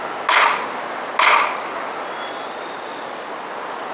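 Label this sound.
wedge hammering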